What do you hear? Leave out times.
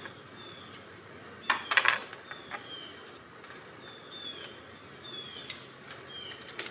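Steady high chirring of insects, with a few light clicks and taps as a tape measure and pencil are handled.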